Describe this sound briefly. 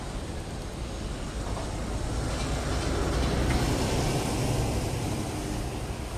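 A vehicle passing in the street.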